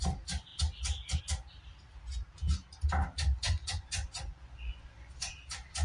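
Cleaver chopping black beans on a wooden chopping board: three quick runs of sharp knocks, about four a second, each stroke landing with a dull thud on the wood.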